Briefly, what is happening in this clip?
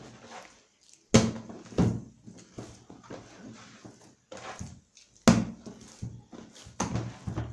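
Yeast dough for a brioche being kneaded by hand in a wooden bowl.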